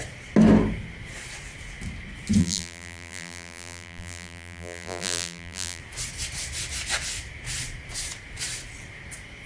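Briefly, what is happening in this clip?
Paper towel wiping and rubbing over wooden handle scales and a steel knife tang, cleaning them with rubbing alcohol before the epoxy glue-up: many short, faint rubbing strokes.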